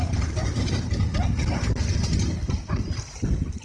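Open-sea ambience from a small boat: a heavy, unsteady low rumble with faint, distant voices of swimmers.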